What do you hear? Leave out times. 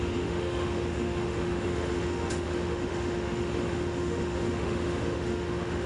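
Metro-North train of Shoreliner coaches standing at the platform, giving a steady, loud hum with one constant tone.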